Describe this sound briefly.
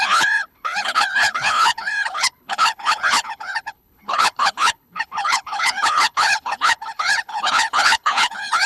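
Goose calls blown hard and fast: runs of loud, clipped honks and clucks calling to a flock of Canada geese, broken by short pauses a few times.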